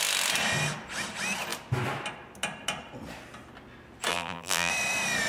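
Compact cordless impact wrench run in three bursts on a front-suspension nut, the last burst longer with a high whine.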